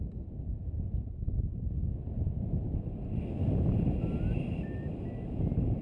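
Wind rushing over the microphone in flight, a low gusty rumble, with a brief knock at the very start. From about four seconds in, a paragliding variometer begins beeping, its pitch stepping up: the signal that the glider has entered rising air.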